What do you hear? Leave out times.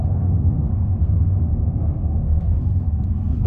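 Running noise of the Parsenn tram car as it climbs, heard from inside the cabin: a steady low rumble with a few faint clicks.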